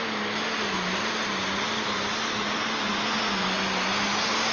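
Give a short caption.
Turbocharged diesel engine of a Farmall limited pro stock pulling tractor running flat out under load as it pulls the sled, its revs wavering.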